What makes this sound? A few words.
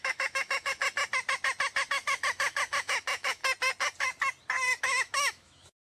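junglefowl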